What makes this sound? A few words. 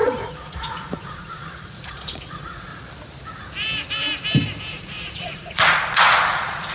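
bang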